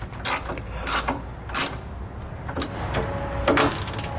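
Hand tools working the clamp bolts on a truck's air-spring upper bracket: about half a dozen short metallic clicks and scrapes at irregular intervals, over a steady low hum.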